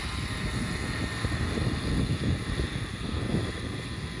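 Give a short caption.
New Holland farm tractor's diesel engine running steadily under load while pulling a cultivator through dry soil, growing gradually louder over the stretch.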